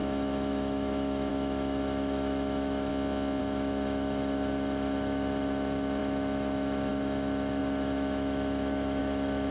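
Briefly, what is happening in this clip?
Rolls-Royce RB211-535 turbofan of a Boeing 757-200 heard from inside the cabin during the climb-out after takeoff: a loud, steady drone with several steady humming tones layered over a low rumble.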